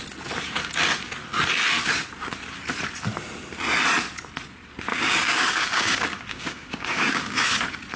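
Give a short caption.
Fällkniven F1 knife blade slicing through printer paper in a series of separate rasping strokes with short pauses between them. The paper partly tears rather than cutting cleanly.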